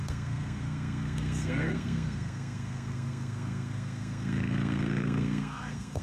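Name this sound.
vehicle engine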